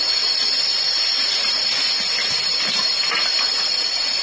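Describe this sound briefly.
A stick broom sweeps over leaves and dirt.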